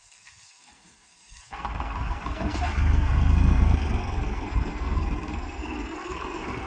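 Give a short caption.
Dry sugarcane trash rustling and crackling as it is forked and trodden down on a trolley load.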